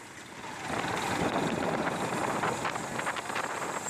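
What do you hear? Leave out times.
Riding a motorcycle along a busy street: steady engine and traffic noise.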